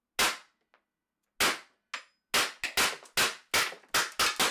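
Tiberius T8.1 CO2 paintball gun, tuned to maximum power, firing breaker balls. Two single sharp shots about a second apart, then a rapid string of shots at about three to four a second from about two seconds in.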